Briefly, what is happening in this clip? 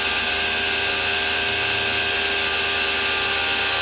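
Cordless drill turning a thread tap into the stripped screw hole of a metal electrical box, to cut new threads.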